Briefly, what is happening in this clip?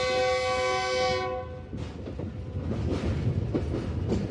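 Train running, a steady rumble with the clickety-clack of wheels over rail joints.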